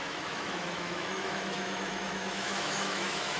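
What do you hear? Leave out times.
Shark upright vacuum cleaner running continuously while pushed back and forth over carpet: a steady motor hum under a loud rush of air.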